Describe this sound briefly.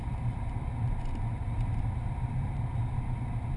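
Car driving along at a steady speed, heard from inside the cabin: a steady low rumble of engine and tyres on the road.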